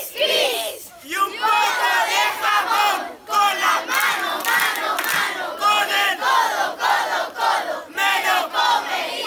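A crowd of young voices shouting and yelling all at once, many high calls overlapping, with brief lulls about one and three seconds in.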